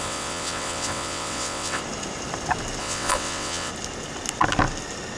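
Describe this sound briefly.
Underwater sound heard through a camera's housing during a breath-hold spearfishing dive: a steady faint hiss broken by scattered sharp clicks and bursts of crackling.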